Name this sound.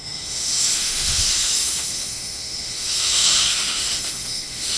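insects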